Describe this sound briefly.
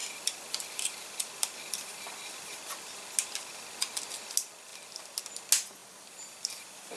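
Hard plastic parts of a 1/60 scale Gundam Exia model kit being handled and pressed together: irregular sharp clicks and snaps, some in quick clusters, over a steady background hiss.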